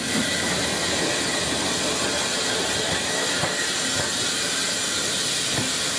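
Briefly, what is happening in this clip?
Steam locomotive hissing steadily with escaping steam.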